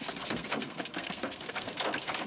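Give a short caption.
Heavy rain mixed with hail pelting a vehicle's roof and windshield: a loud, steady, dense patter of impacts.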